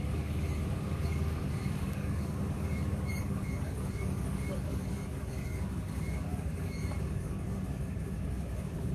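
Drag-race cars' engines idling, a loud steady deep rumble.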